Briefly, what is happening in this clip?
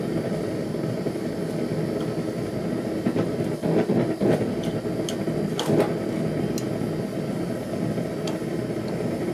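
Forge burner running steadily while steel is heated.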